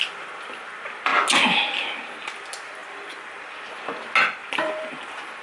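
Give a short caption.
Close-miked eating sounds: scattered wet mouth clicks and chewing while eating potato salad with a spoon.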